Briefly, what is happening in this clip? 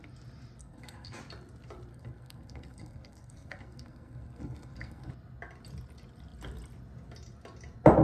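Fritter batter of flour and water being mixed in a bowl: soft scrapes and small clicks of a utensil, with a few sharp knocks and clinks on the bowl.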